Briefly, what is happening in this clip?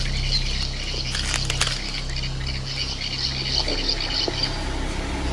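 Wildlife ambience: a steady chorus of calling animals.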